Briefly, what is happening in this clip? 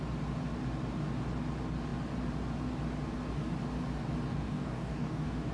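Electric floor fan running steadily: a constant rush of air with a low, even motor hum.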